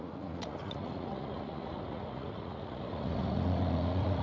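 A single-deck bus's diesel engine running as the bus pulls across close by, growing louder a little over two and a half seconds in.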